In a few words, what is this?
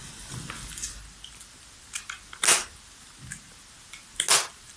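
dog chewing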